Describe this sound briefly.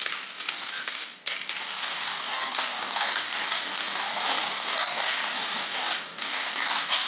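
Roasted coffee beans dropped by hand into a hand-crank coffee grinder, clicking and rattling in scattered bunches.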